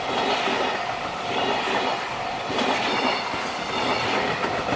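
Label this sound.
freight train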